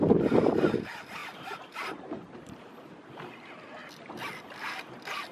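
Wind buffeting the microphone for about the first second, then water sloshing and splashing against the side of a small boat, with several short splashes.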